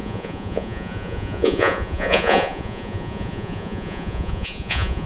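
Spyder Fuel half-face motorcycle helmet being handled as it is put on and its chin strap fastened: a few sharp plastic clicks and knocks, a cluster of four about one and a half to two and a half seconds in and a pair near the end.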